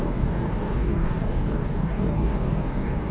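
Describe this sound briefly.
Steady rumble of a moving car heard from inside its cabin: engine and tyre-on-road noise at an even cruising pace.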